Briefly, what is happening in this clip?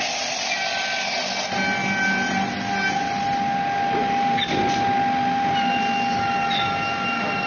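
Woodworking machinery running.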